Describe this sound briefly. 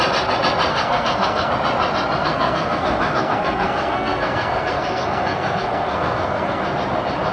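Model steam train pulling a long string of refrigerator cars running past on the layout's track.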